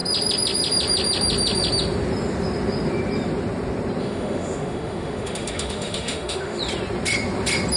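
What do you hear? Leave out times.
Birds calling.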